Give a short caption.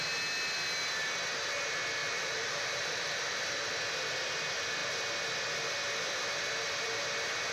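Jet engine of a jet-powered drag-racing truck running loudly.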